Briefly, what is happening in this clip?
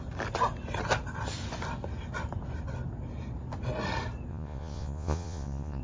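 A man's hard breathing from shadowboxing.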